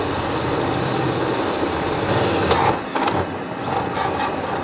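Cordless drill cutting through the van's sheet-metal panel with a 7/8-inch hole saw, with a vacuum running steadily at the cut to suck up the metal shavings. A fine high rattle runs through the first two seconds, and there are rougher grinding bursts around three and four seconds in.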